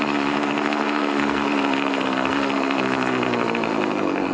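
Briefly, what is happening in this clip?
Irvine 20 model-aircraft diesel engine turning a 10x6 propeller.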